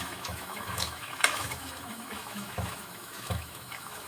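Wooden spoon stirring and turning long beans and chopped vegetables in a steel cooking pot, with a few sharp knocks of the spoon against the pot over a steady hiss.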